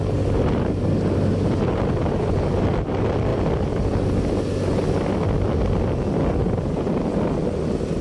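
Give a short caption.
Motorcycle engine running steadily at cruising speed while riding, with wind rushing over the microphone.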